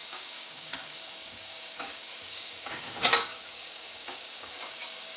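Chopped onions sizzling steadily in hot avocado oil in a stainless steel pan as their water cooks off, with a spoon stirring and scraping against the pan in small clicks, loudest a little past three seconds in.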